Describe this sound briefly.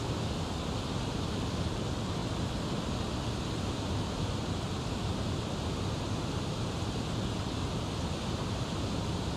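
Water spilling over a wide low dam and crashing into the pool below, a steady, unbroken rushing noise.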